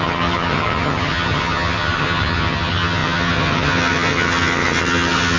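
Steady road traffic noise, vehicles running continuously with no sudden events.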